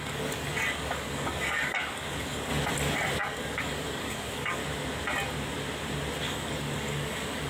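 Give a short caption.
Metal tools and parts clinking and tapping at irregular intervals, with a steady low hum underneath.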